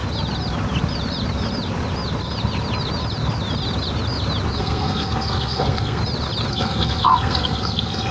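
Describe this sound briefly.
Chicks peeping nonstop in a stream of high-pitched cheeps, while the mother hen gives short, sharp clucks as she scratches for food among them.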